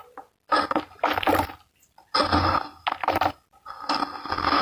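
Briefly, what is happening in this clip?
Hands squeezing and kneading a thick slurry of wet red dirt.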